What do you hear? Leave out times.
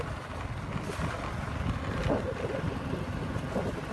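Motorbike engine running steadily as the bike rides along a dirt track, with wind on the microphone and a few brief knocks.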